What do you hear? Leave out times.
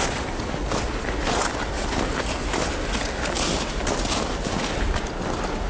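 Footsteps on snow, an uneven run of steps.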